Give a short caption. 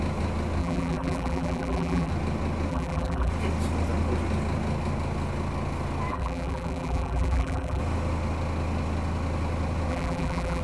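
Diesel railcar engine idling with a steady low hum while the train stands still, heard from the driver's cab. A few faint clicks come through over the hum.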